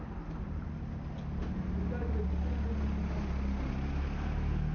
Another tunnel during soundwalk